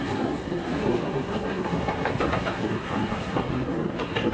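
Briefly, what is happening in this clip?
Steam locomotive hauling a train past.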